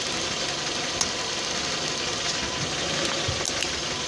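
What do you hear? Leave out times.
A car engine running at idle as a tyre rolls over toys on asphalt, with sharp cracks and snaps as they break under it.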